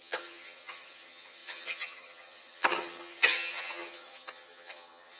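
Knocks, clicks and rustling from a plastic water bottle and a phone being handled at close range. A heavy thump about five seconds in is the loudest, as the phone is set down on a wooden box.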